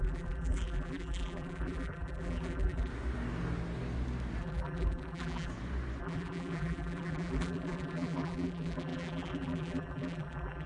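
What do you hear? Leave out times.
Mi-17-type twin-turbine helicopter lifting off and climbing away: steady, loud rotor and turbine noise.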